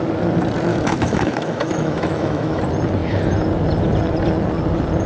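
Genesis 26-inch bicycle being ridden: steady rolling noise with a faint hum, and a couple of sharp clicks or rattles about half a second in.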